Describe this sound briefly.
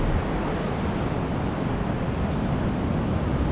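Ocean surf washing onto a sandy beach, with wind rumbling on the microphone.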